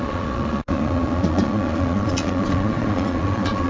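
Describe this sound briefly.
A steady machine hum.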